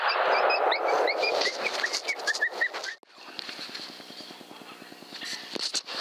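A coyote hit by the shot, giving a rapid run of short, high-pitched yelps over a loud rustling hiss for about three seconds before it stops. Afterwards there is only a faint low hum.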